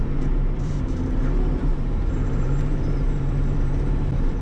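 Bobcat E42 mini excavator's diesel engine running steadily at working speed, a constant low drone while the boom and bucket are worked.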